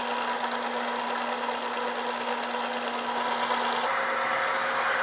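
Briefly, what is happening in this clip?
Drill press running under its power down feed, a twist drill cutting through a block of aluminum.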